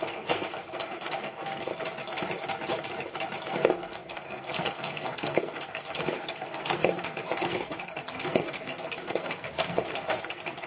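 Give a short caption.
Domestic sewing machine running steadily and fairly faintly, its needle stitching rapidly as it fills a flower with resham (silk) thread in free-motion embroidery.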